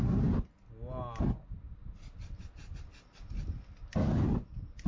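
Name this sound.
spray can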